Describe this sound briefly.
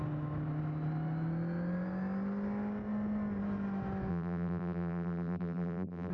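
2021 Kawasaki Ninja 1000SX inline-four engine and exhaust running under way at riding speed. The engine note rises and eases gently a few times.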